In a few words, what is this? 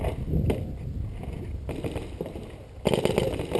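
paintball marker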